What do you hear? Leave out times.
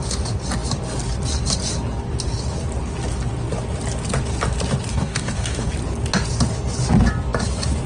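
A whisk stirring thick cake batter in a mixing bowl, with a steady run of fine scraping and clicking against the bowl.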